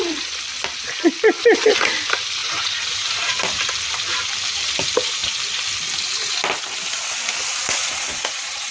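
Small whole fish deep-frying in a wok of hot oil: a steady sizzle with scattered sharp pops and knocks, the loudest cluster about one and a half seconds in.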